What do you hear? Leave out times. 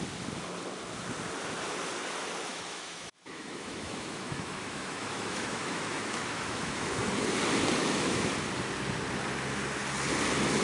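Wind buffeting the microphone over a choppy sea, with waves washing, rising and falling in gusts.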